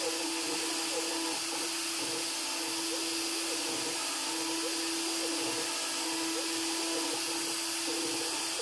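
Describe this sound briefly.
MicroRob CNC milling machine's spindle running steadily while a fine end mill engraves lettering into an aluminium block: a steady whine with the cutting noise of the bit in the metal.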